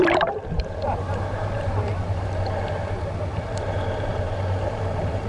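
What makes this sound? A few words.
water splashing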